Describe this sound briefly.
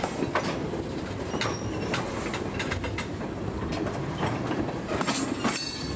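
Railroad tank cars rolling past at low speed: a steady wheel rumble with sharp clacks as the wheels cross rail joints.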